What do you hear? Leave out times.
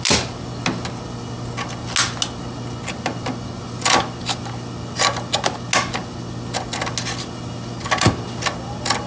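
Hand socket ratchet clicking as it runs in the bolts on a Chevy Tahoe's front brake caliper.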